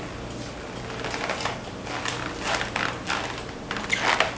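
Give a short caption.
String mop swished and pushed across a tile floor in irregular strokes, with scattered small clicks and knocks, over a faint steady low hum.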